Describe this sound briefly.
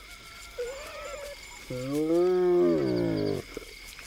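Spotted hyena calling.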